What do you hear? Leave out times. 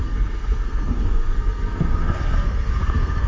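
Motorcycle running while being ridden, heard on the rider's camera as a low, uneven rumble.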